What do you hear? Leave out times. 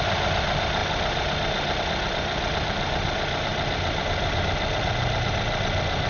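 Seat Ateca's 1.5 EcoTSI four-cylinder turbo petrol engine idling steadily, heard with the bonnet open, with a thin steady high whine over the engine note.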